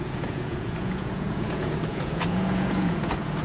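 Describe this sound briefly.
Car driving, heard from inside the cabin: a steady low rumble with a few scattered clicks and knocks.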